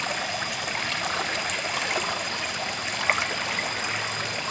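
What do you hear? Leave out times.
River water flowing steadily, an even rushing hiss with a few faint ticks.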